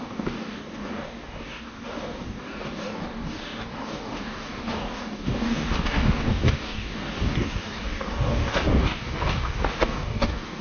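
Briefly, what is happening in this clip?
2021 Trek Slash 7 mountain bike riding fast down a dirt flow trail, heard from a camera on the bike or rider. A steady rushing noise runs throughout, with the bike's frame and chain clattering and knocking over bumps.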